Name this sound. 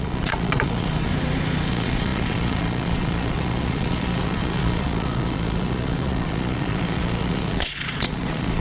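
rifle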